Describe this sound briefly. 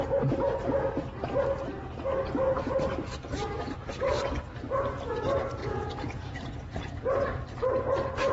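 A large Labrador–Maremmano cross dog panting in quick, repeated breaths with a slight whining tone in them.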